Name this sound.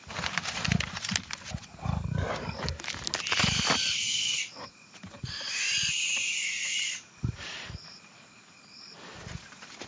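young animal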